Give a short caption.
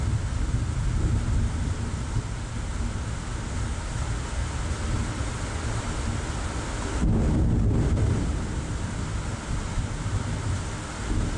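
Steady rain with thunder rumbling several times through it.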